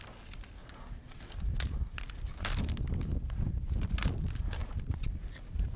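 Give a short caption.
Footsteps on a frozen pond's ice, with frequent sharp cracks and crackles under the boots.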